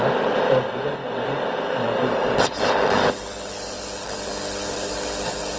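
Sony CFM-155S radio cassette recorder's speaker putting out noisy, hissing radio reception. A couple of clicks come about two and a half seconds in, and the sound then drops abruptly to a quieter steady hiss with a faint hum.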